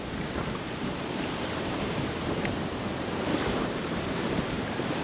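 Rough sea waves washing and breaking onto the shore in a steady rush that swells a little around the middle. Wind buffets the microphone underneath.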